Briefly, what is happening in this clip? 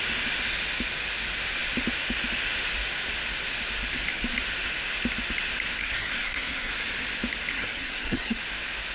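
Wind buffeting a helmet-mounted camera microphone: a steady hiss over a low rumble.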